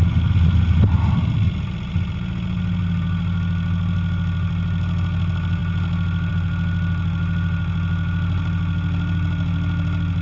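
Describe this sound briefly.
Engine of a small open-wheel formula-style car, heard on board.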